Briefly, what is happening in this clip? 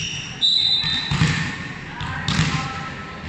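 Indoor volleyball: the ball thudding as it is bounced and struck, short high sneaker squeaks on the court floor, and players' voices, echoing in a large hall.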